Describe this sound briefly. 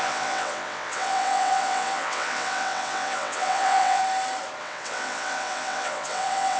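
Mimaki GP-604 direct-to-garment inkjet printer mid-print, its print-head carriage sweeping back and forth over the garment.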